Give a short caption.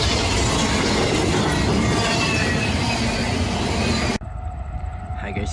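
A CSX diesel freight locomotive passing close.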